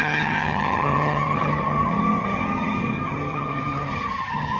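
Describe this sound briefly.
A car doing donuts: the tyres squeal continuously in a high, wavering screech, while the engine revs rise and fall in a repeating cycle as the car spins round.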